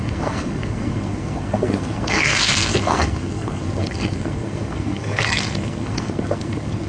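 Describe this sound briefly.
Small waves lapping and washing over a pebble shore.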